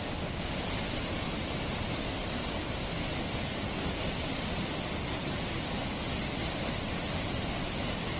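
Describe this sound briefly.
Waterfall in heavy flood, with large volumes of river water pouring over rock ledges in a loud, steady rush.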